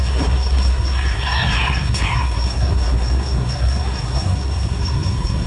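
Outdoor ambience: a high, evenly pulsing insect chirp, about five chirps a second, over a low steady rumble, with a bird giving a short burst of calls about one and a half seconds in.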